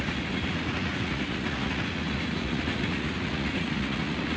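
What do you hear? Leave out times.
Freight cars of a passing train rolling by, a steady, unbroken noise with no horn.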